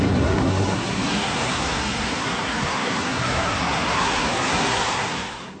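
Road traffic noise: a vehicle's tyre hiss swelling as it approaches, then cut off suddenly near the end.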